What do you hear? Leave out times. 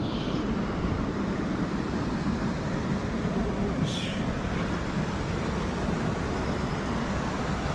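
Mountain stream rushing over rocks in a small cascade.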